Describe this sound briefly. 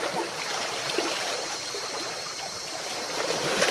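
Water washing and splashing, steady.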